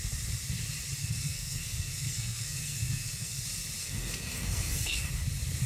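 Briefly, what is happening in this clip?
Skis hissing through powder snow, with wind rumbling steadily on the camera's microphone.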